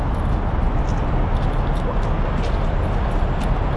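Steady outdoor rumble, strongest low down and rising and falling a little, with faint scattered ticks over it.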